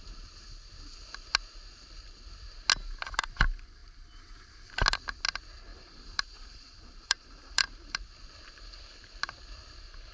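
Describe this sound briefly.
Irregular click-clack rattling over the steady low rumble of a snowboard sliding on snow.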